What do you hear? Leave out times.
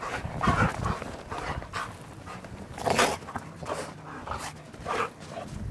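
Two giant schnauzers play-fighting in deep snow, making short dog sounds in quick, irregular succession.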